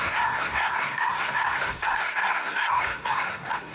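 Metal spoon scraping around a metal kadai while stirring thick dal, in a quick, even rhythm of about four strokes a second.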